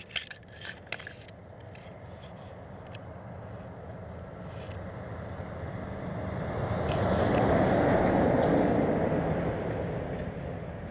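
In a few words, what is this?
vehicle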